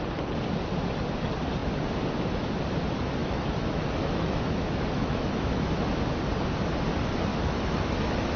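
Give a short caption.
Steady rush of small sea waves washing on the shore, mixed with wind on the microphone.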